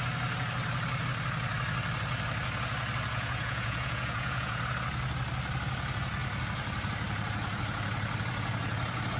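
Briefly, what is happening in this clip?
2012 Ram 2500's 6.7-litre Cummins turbo-diesel inline-six idling steadily through its upgraded exhaust, a constant low rumble.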